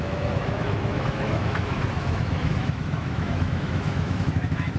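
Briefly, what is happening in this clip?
Busy street-side ambience: steady traffic with motorbikes and cars going by, and indistinct chatter of people close by.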